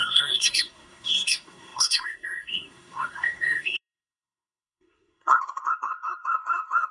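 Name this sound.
dove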